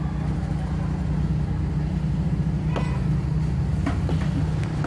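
Maruti Suzuki Alto idling steadily, its exhaust blowing into a balloon held over the tailpipe, with three short clicks in the second half.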